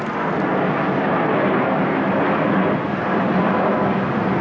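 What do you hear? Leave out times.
Strong wind buffeting the camera's microphone.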